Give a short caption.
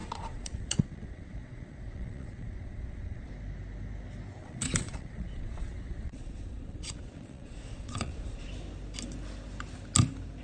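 Scattered light clicks and knocks of a soldering iron handle and station being handled on a workbench.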